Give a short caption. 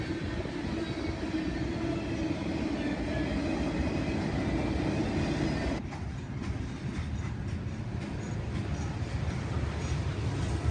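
Norfolk Southern mixed freight train's tank cars and covered hoppers rolling past steadily on the rails.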